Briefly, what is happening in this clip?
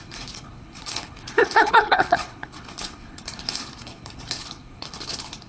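Plastic bags crinkling and crackling as a cat chews and bites on them, a steady run of small sharp crackles.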